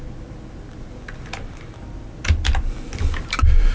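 Keystrokes on a computer keyboard: a few faint scattered key presses, then a quick run of sharper ones in the second half, the loudest near the end.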